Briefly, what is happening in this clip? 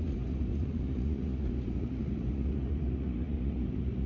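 Steady cabin noise inside an Airbus A320-family airliner on its descent to land: a low rumble of engines and airflow with a couple of steady hums running through it.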